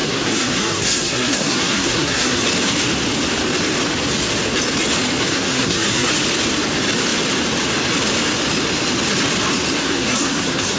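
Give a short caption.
Intermodal freight train of semi-trailers on flatcars rolling past: a steady, unbroken rumble of steel wheels on the rails.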